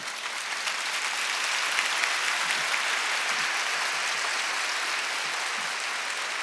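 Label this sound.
crowd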